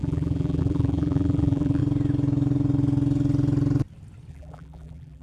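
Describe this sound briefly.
An engine running steadily at a constant speed, growing slightly louder.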